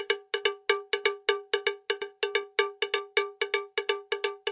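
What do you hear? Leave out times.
Cowbell-like percussion beat.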